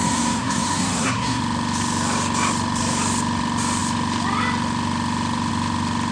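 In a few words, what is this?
spray gun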